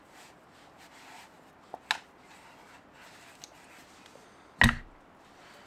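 A small metal cooking pot being scrubbed by hand with a sponge and hot water to degrease it: soft rubbing, a couple of sharp clicks about one and a half seconds in, and one loud knock about four and a half seconds in.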